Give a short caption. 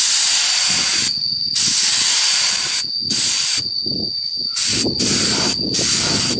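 A hand rubbing a sanding pad over a wet, freshly painted chainsaw cover, faint.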